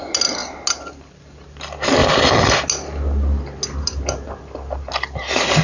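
Close-up eating sounds over a plate of instant noodles with bacon: two short noisy mouth sounds, about two seconds in and near the end, between soft chewing and light clicks.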